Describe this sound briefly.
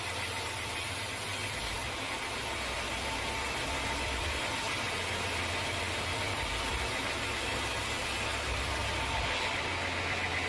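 Band sawmill cutting lengthwise through a teak log: a steady whine from the blade over the low, uneven drone of the mill's drive.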